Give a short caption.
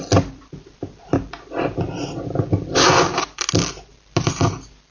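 Close-up handling of sewing materials, thread and felt: a run of short rustling, rasping scrapes with a couple of sharp clicks.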